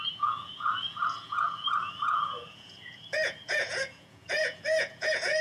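Barred owls calling back and forth with non-hoot caterwauling, played from a field recording: first a quick run of about eight short, even notes, then from a little past halfway several loud, harsh, wavering squalls.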